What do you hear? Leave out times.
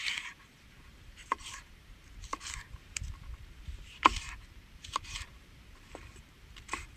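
Chef's knife chopping peppers on a wooden cutting board: irregular crisp knocks as the blade cuts through the pepper and strikes the board.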